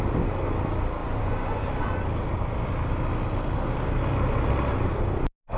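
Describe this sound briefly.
Motorcycle running at riding speed: steady engine and road noise.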